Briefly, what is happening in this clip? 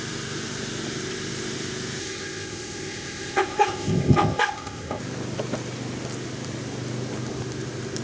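Self-balancing hoverboard rolling over a concrete sidewalk with a steady low hum.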